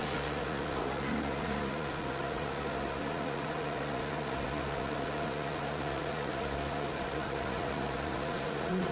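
Steady electrical hum over quiet room noise, with one brief small sound about a second in.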